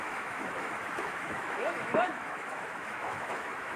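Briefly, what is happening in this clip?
Steady rushing noise at a building fire, with scattered short distant shouts.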